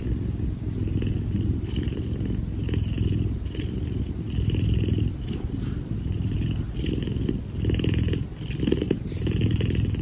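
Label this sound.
cat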